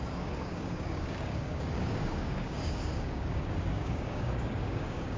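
Steady rumble of city street traffic, buses and cars running in slow traffic, with a short hiss about two and a half seconds in.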